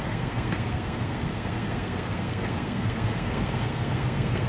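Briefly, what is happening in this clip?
Inside a truck cab while driving: the diesel engine's steady low drone, with tyre and road noise on a wet road.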